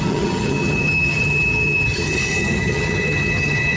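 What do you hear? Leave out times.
Freight train cars rolling past on a sharp curve, their wheels squealing in high steady tones over the low rumble of wheels on rail.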